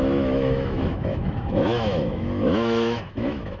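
Kawasaki KDX220 two-stroke dirt bike engine working hard up a steep rutted climb, the revs rising and falling in surges, with two sharp rises about two and three seconds in and a drop in revs near the end.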